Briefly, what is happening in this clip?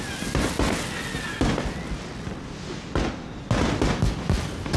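Fireworks display: aerial shells going off in rapid, irregular bangs.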